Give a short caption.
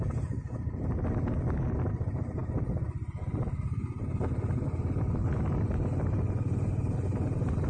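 A vehicle driving along a rough mountain road: steady engine and road noise.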